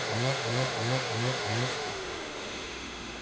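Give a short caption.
Stihl chainsaw ripping lengthwise along a wooden plank at full throttle, its engine note wavering under load.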